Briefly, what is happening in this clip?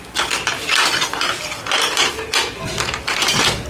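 Plastic puzzle chips of a Hide and Seek Safari board game clicking and clacking as they are picked up and pressed into the slots of the plastic board: about a dozen irregular sharp clicks.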